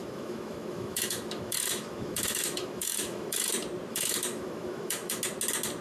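Bicycle rear hub's freehub pawls ratcheting in a series of short, rapid bursts, about eight of them, as the freehub body is turned back and forth to line up a cassette cog's keyway.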